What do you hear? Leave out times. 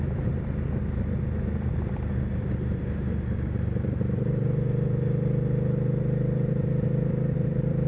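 A 2009 Hyosung GV650's 650 cc V-twin engine under way.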